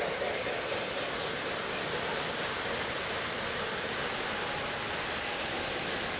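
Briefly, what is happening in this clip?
Steady rushing din of three-rail O-scale model trains rolling along the layout's track, with no distinct chuff or whistle standing out.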